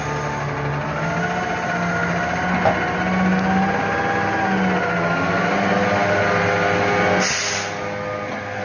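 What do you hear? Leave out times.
Heil front-loading garbage truck running with a steady engine note and whine while it is loaded at the curb.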